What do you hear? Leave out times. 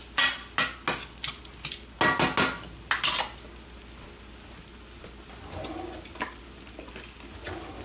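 A cooking utensil stirring and scraping in a stainless steel frying pan, clinking against the metal over a faint sizzle of frying food.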